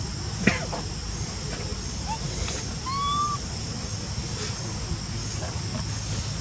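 Steady high-pitched buzz of insects in the background, with a few short calls over it: a sharp falling squeak about half a second in, and a longer whistled call near the middle.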